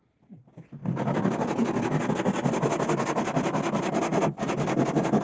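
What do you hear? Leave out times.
Handsaw cutting through a wooden door frame in rapid strokes: a steady rasping in three long bouts with short pauses between them. Before the sawing starts there is a quieter stretch of light taps and scratches.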